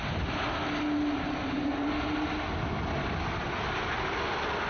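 Airbus A220-300's Pratt & Whitney PW1500G geared turbofan engines running as the jet rolls along the runway: a steady, loud rushing noise that swells just under half a second in. A brief steady hum sits underneath it for about two seconds.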